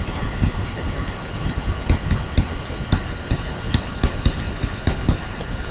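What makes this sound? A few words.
stylus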